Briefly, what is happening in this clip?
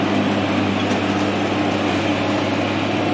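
Tractor engine running steadily under load, driving a New Holland large square baler through the hay, heard from inside the tractor cab.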